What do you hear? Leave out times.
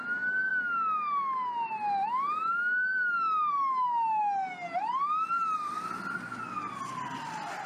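Fire engine siren wailing in repeated cycles, each a quick rise in pitch and a slow fall, restarted at uneven intervals.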